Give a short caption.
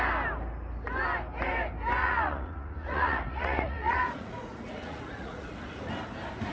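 A crowd of protesters shouting a chant in unison, the phrases repeating in a steady rhythm, with wind rumbling on the microphone.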